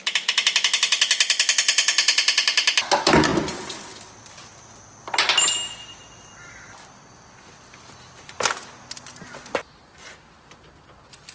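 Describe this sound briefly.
Cordless impact driver working loose bolts on a cast-iron machine, in repeated short rattling bursts.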